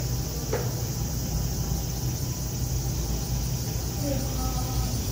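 Steady outdoor background: a low hum with a high, even insect drone over it, typical of summer insects.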